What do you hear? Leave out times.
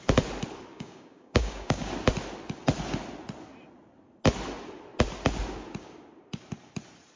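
California King consumer firework cake firing in rapid volleys: sharp shots and bursts with crackle, in several runs broken by brief pauses.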